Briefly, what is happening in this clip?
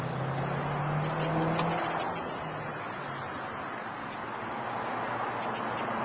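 Road traffic: a steady rush of passing vehicles that swells and fades.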